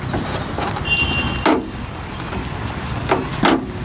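A car bonnet being worked by hand at its front edge to release and lift it, giving a few sharp knocks and clunks about two seconds apart over a steady low rumble.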